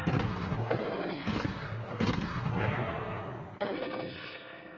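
Battle sound over war footage: rapid, sustained machine-gun fire with heavier shots mixed in. It changes character a couple of times as pieces are cut together, and fades out near the end.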